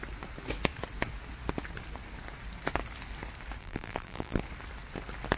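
Steady rain falling, with irregular sharp taps of single drops landing close by.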